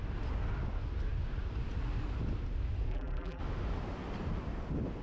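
Steady wind rush buffeting the microphone of a camera on a moving mountain bike, with the tyres rolling on asphalt underneath.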